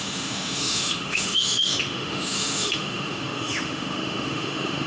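Leaves and branches rustling in a few bursts, with several short, high, falling squeaks about one and a half seconds in, over a steady high background hum.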